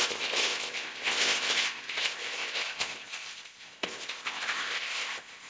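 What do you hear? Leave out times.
Christmas wrapping paper being torn off a boxed present and crumpled, a dense crinkling and rustling that comes in repeated loud swells.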